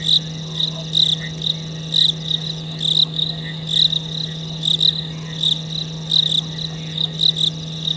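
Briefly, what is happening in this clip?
Night chorus of insects at a waterhole.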